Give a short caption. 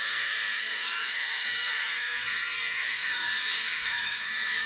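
Cordless Denzel angle grinder cutting through a thick-walled metal pipe with an abrasive cut-off disc. It makes a steady high-pitched whine, and the pitch dips several times as the disc bites under load.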